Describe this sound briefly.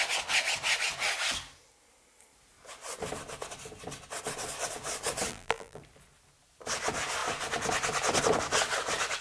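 A cloth rag rubbed over wet acrylic paint on a canvas.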